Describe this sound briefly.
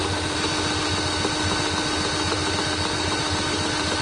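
Cordless drill spinning a miniature Cison V-twin model engine over by its crankshaft in a start attempt. It runs in two long, steady runs with a short pause and a click between them. The engine does not fire because no fuel is reaching it.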